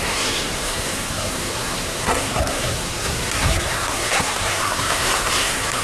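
Afterlight Box ghost-box software putting out steady static hiss, broken now and then by short clicks and chopped sound snippets as it sweeps through its sound banks.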